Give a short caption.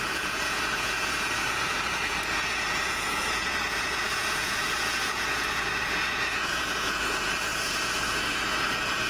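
MAPP gas hand torch burning with a steady hiss, its flame held on the metal body of a padlock.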